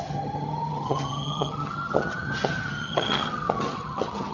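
A siren wailing in one slow sweep, its pitch rising for a couple of seconds and then falling. Over it, from about a second in, sharp clicks come about twice a second, like heeled boots stepping on a wooden floor.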